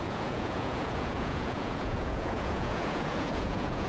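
Steady rush of whitewater from a river running high in flood, heard close up from a raft on the rapids.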